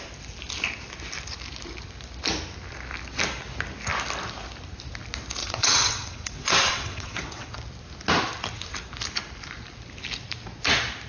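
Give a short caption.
Slime being pressed, squeezed and stretched by hand in a glass dish, giving irregular sticky pops and crackles as air pockets burst.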